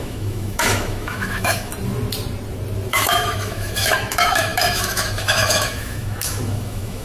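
A metal spoon scraping fresh cream out of a tin and tapping it onto a dish, with irregular light clinks and scrapes.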